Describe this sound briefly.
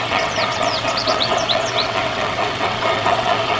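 G scale model steam locomotive and passenger cars running on garden track.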